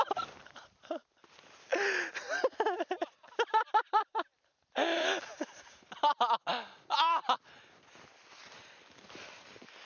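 A person laughing in short repeated bursts, broken by a moment of dead silence midway.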